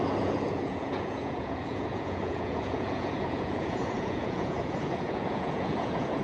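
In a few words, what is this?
freight train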